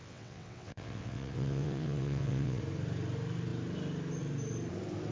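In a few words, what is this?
engine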